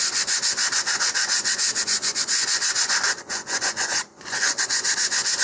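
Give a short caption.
100-grit sandpaper on a hand sanding block, rubbed in quick, even back-and-forth strokes along the edge of a basswood fin, rounding its leading edge into a curve.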